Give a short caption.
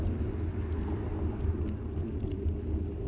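Steady low wind buffeting and tyre rumble on the microphone of an action camera riding on a moving bicycle, with scattered small clicks and rattles.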